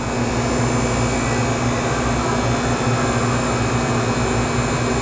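Steady whir of a fan-driven machine with a low hum under it, getting a little louder just after the start and then holding even.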